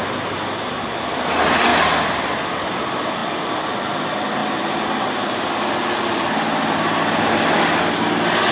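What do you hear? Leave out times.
Heavy tow truck's engine running as it hauls a towed bus past, mixed with other road traffic.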